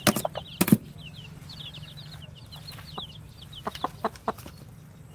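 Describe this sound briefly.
Newly hatched chicks peeping rapidly and continuously in the nest.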